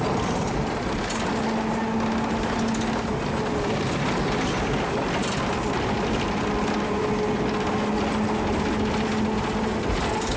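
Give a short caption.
Hiroden type 100 tram car no. 101 running along street track, heard from inside its wooden cab: a steady running rumble of wheels and car body.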